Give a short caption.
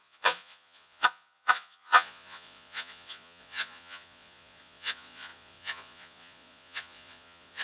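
Knife carving a wooden branch.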